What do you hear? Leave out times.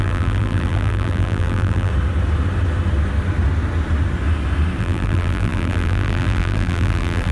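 Cabin noise of a de Havilland Canada DHC-6 Twin Otter's turboprop engines and propellers during landing.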